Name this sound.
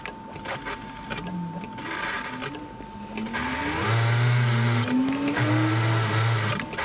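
sewing machine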